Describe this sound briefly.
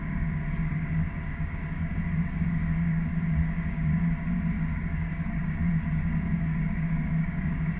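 Pilot boat's engines running steadily, heard from inside the wheelhouse, growing louder as the boat gathers speed.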